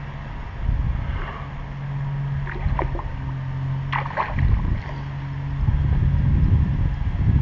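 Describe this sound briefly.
Water and handling sounds from a kayak while a hooked sheepshead is played on rod and line: scattered knocks and clicks, with a low hum that comes and goes.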